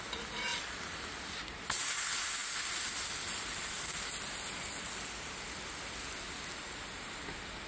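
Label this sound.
frying roti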